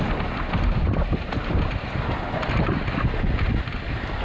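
Strong wind buffeting the microphone aboard a sailboat under way, with the irregular low thumps of gusts over a steady rush of wind and water.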